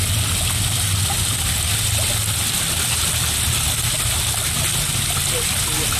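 Water trickling steadily down a rock-wall garden waterfall into a shallow pond, over a steady low rumble.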